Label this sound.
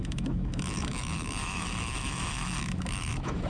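jet ski engine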